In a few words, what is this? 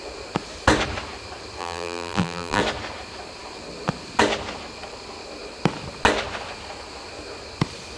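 fireworks cake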